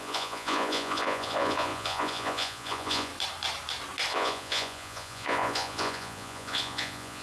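Plastic toy kitchenware and toy fruit being handled: irregular light clicks and clacks of hard plastic knocking together, a few sharper knocks among them.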